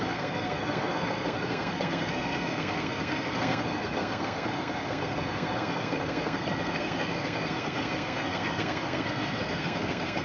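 Cotton mill spinning machinery running, a steady dense mechanical whirr and rattle with no change in pace.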